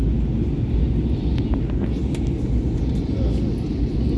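Cabin noise inside an Airbus A320neo in flight on its way in to land: a steady, deep rumble of airflow and engines.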